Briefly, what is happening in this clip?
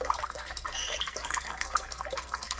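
Kitchen tap water running steadily into a stainless steel bowl and sink, with irregular splashing as a small parrot bathes in the stream.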